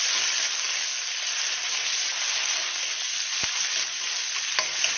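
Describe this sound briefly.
Sliced red onion and garlic sizzling in hot oil in a wok, a steady frying hiss with scattered small crackles.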